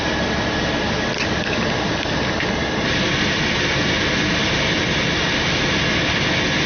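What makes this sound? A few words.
background noise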